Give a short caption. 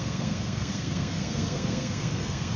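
Steady low rumble of outdoor background noise, even throughout, with no distinct event standing out.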